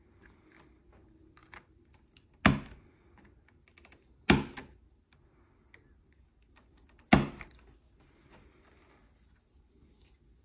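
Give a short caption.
Hobby knife cutting plastic model-kit parts free of the sprue.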